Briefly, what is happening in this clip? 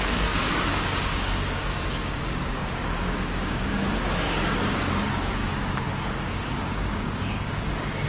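Street traffic: motor vehicle engines running and tyre noise on a city road.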